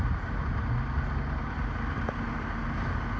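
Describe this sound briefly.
Fire engine's diesel engine idling in the station bay, a steady low rumble.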